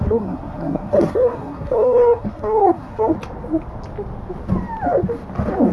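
Two-week-old puppies whimpering and squeaking: a string of short, high cries that slide up and down in pitch, several at once in places.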